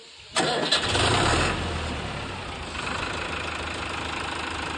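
Kartar tractor's diesel engine starting: it fires about half a second in, runs loudest for about a second, then settles into a steady idle.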